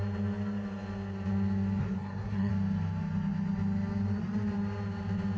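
ZLRC SG906 Pro quadcopter's brushless motors and propellers humming steadily in flight, recorded close up by a GoPro mounted on the drone.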